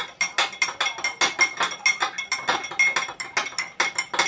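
Metal spoon stirring salt into water in a drinking glass, clinking against the glass about four times a second, each clink with a short glassy ring.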